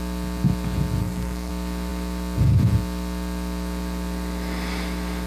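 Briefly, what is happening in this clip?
Steady electrical mains hum, with a few soft low thumps.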